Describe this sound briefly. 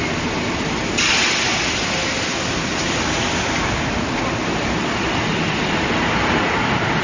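Loud, steady roar and hiss of heavy machinery in a steel pipe mill.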